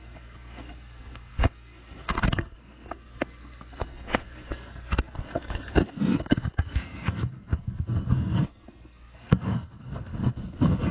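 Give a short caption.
Handling noise from an action camera being fitted to a helmet.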